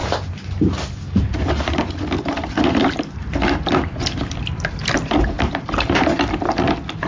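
Hands working teak wood pieces in a plastic bucket of water: irregular splashing and sloshing, with knocks of the wood pieces against each other and the bucket.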